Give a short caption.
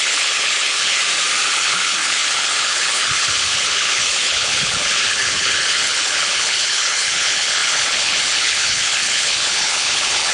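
Steam locomotive venting steam: a steady, loud hiss.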